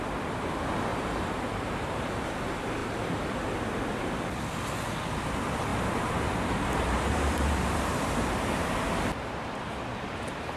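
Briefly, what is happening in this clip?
Steady street traffic noise from passing cars, with no distinct events.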